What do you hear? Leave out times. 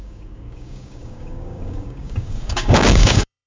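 Steady low rumble of a car driving, heard from inside the cabin.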